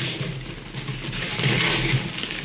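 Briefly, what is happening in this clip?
Cardboard box flaps being pulled open and folded back by hand: scraping, crinkling rustles.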